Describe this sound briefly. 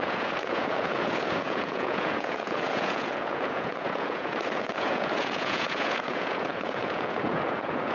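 Many fireworks and firecrackers going off at once, a dense crackle of overlapping bangs with no pause.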